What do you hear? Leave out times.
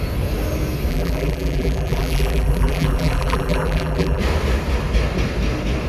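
CSX autorack freight cars rolling past close by: a steady low rumble of steel wheels on rail, with high-pitched wheel squeal coming and going several times.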